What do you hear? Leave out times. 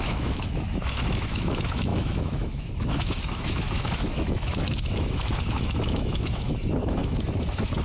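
Downhill mountain bike ridden fast down a rough dirt track: a steady rush of wind on the microphone over a constant rattle and clatter of the bike and knocks from the tyres hitting the ground.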